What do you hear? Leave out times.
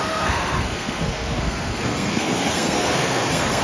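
Sea waves breaking and washing up a pebble shore, with gusts of wind buffeting the microphone.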